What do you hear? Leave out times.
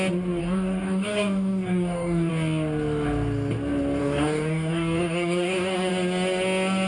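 A Kia one-make race car's engine heard from inside the cabin at racing speed. Its note climbs and falls with throttle and braking, with several sudden steps in pitch at the gear changes.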